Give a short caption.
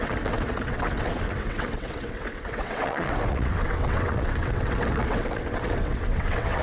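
Wind rumbling on the microphone and tyres rolling over a dirt trail as a mountain bike is ridden downhill fast, with frequent rattles and knocks from the bike over rough ground.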